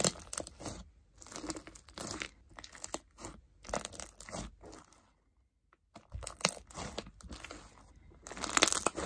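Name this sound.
slime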